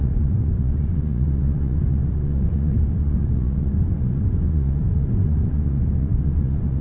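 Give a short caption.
Steady cabin noise of an Airbus A380 climbing after takeoff, heard from a window seat: an even, low rumble of the four jet engines and the airflow along the fuselage.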